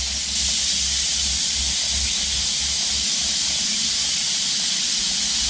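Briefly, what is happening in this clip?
A Lush Lucky Cat bath bomb fizzing as it dissolves in water.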